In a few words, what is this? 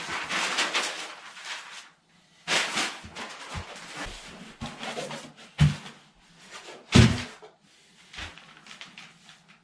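newspaper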